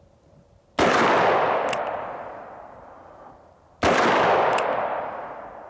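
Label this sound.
revolver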